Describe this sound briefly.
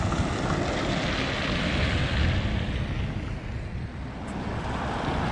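Road traffic on wet streets: cars passing with a tyre hiss that swells and fades several times over a steady low rumble.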